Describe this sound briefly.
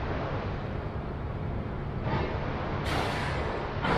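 Choppy indoor pool water sloshing and lapping at the pool edge.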